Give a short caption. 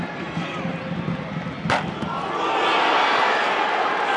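Football stadium crowd noise during an attack.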